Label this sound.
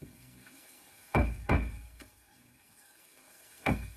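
wood knocking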